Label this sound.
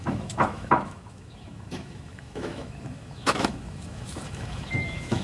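mortar hoe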